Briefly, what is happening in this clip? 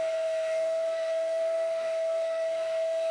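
Hoover Dustmanager 2200 W bagless upright vacuum cleaner switched on.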